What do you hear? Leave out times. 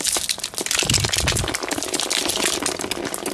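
Ice-glazed bush leaves crackling and crunching as a hand squeezes and brushes through them: a dense run of irregular sharp crackles.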